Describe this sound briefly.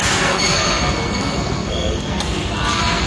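Badminton rally: sharp racket strikes on a shuttlecock at irregular intervals, with players' voices and footwork, echoing in a large indoor hall.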